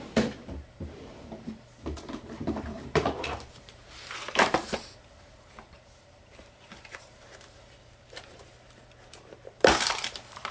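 Rustles and small knocks of craft supplies being handled and set down on a work surface, busiest in the first half with the loudest rustle about halfway through, then a sharp knock near the end.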